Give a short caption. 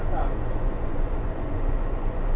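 R62A subway car standing in a station with a steady low hum from its equipment.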